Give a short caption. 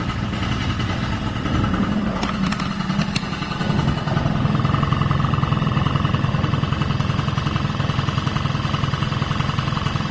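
Honda Dio AF27 scooter's two-stroke engine, newly fitted with a 48mm TWH big bore cylinder kit, starting for the first time after the build.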